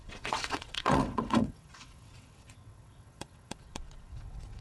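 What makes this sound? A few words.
pour-over coffee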